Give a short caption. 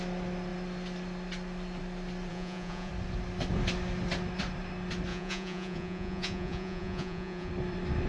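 An engine running steadily at a constant speed.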